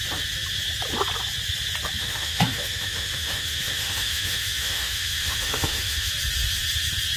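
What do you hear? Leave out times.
Steady high-pitched chorus of insects, with a few faint knocks and ticks.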